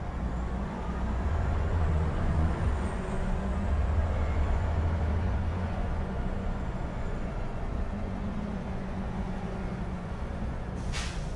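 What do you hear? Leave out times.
Scania L94IB city bus's diesel engine running under way, heard from inside the passenger cabin.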